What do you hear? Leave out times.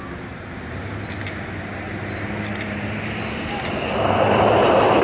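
Vehicle noise: a low steady engine hum.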